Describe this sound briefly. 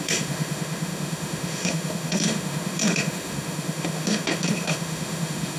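Sharp clicks and taps of a Maxam Falcon VII lockback pocket knife being handled, folded shut and laid on a table.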